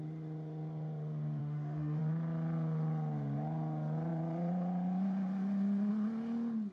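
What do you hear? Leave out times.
Off-road 4x4's engine revving hard under load as it drives through sand.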